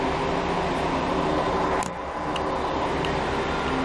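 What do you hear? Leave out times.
Steady hum and low rumble inside a stationary diesel railcar, its underfloor engine idling, with several steady tones over the top.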